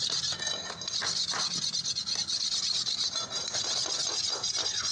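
A curved iron strip is slid and set down by hand on a stone slab, giving small scattered metallic clicks and scrapes over a steady high hiss.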